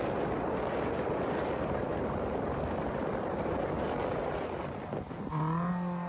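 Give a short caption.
Sport motorcycles riding at speed on a highway, their engines mixed with heavy wind rush on the microphone.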